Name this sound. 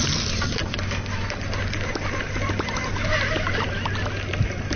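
trolling motor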